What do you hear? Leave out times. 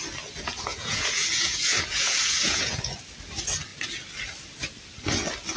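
Handling sounds of a plastic fashion doll being dressed.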